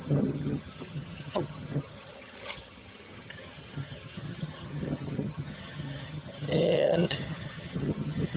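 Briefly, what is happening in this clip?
Honey bees buzzing around an open mini mating nuc.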